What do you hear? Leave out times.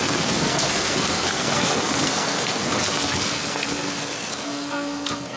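Rain falling steadily.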